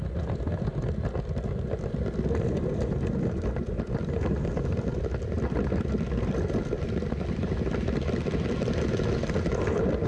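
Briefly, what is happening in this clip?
LEGO train running on plastic track, heard from a GoPro riding on the train: a steady loud rumble and rattle of the plastic wheels and the jostled camera, with occasional sharper clicks.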